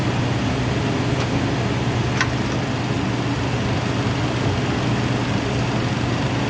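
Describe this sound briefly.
Grundig TK-46 reel-to-reel tape recorder running.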